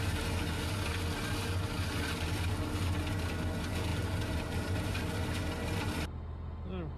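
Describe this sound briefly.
Massey Ferguson tractor engine running steadily under load, driving a PTO-powered Kuhn flail mower that is chopping and mulching overgrown grass and brambles. The flail rotor's noise sits over the engine note throughout.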